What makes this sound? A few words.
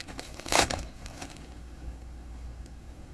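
card pack wrapper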